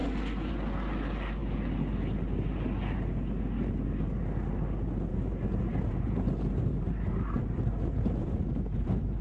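Anti-aircraft missile in flight: a rushing roar that comes in suddenly and fades over about two seconds into a steady rumble.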